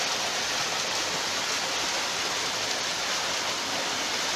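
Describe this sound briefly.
Water pouring steadily over a dry dock's gate sill and churning around a narrowboat's stern as the dock is flooded.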